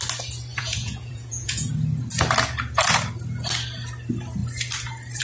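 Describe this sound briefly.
Hands handling clothespin toys on a tabletop: irregular light clicks and taps.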